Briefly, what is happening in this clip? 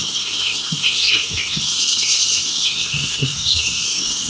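Forest ambience: a steady high-pitched insect drone.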